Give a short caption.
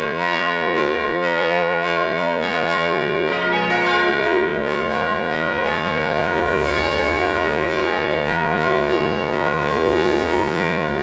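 Peal of four church bells, tuned to C, B-flat, A-flat and F, ringing together in a continuous, overlapping stream of strikes that keep sounding over one another.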